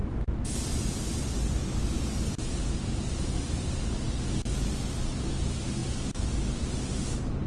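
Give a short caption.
Compressed-air paint spray gun hissing as it lays a silver coat on a car bumper, triggered in long passes.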